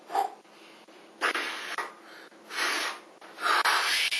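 A dancer's breath and mouth sounds: three short huffs about half a second apart, then three longer breathy hisses.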